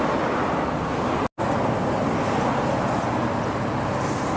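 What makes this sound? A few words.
engine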